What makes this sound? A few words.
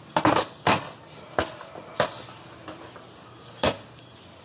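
knocks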